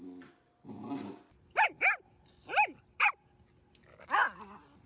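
Samoyed making low grumbling back-talk sounds twice, then short high-pitched puppy yips: four quick yips, each rising and falling in pitch, and one more near the end.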